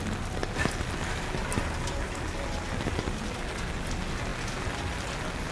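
Steady rain falling, with many small sharp drop hits throughout.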